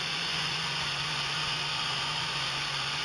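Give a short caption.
Angle grinder with a sanding disc running steadily as it sands the fiberglass-taped epoxy seams inside a plywood boat hull. The motor's pitch dips a few times.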